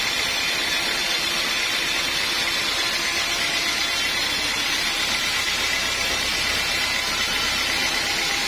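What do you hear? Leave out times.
Band sawmill cutting lengthwise through a teak log: a steady, unbroken noise from the blade running through the wood and the mill's motor, with no pauses.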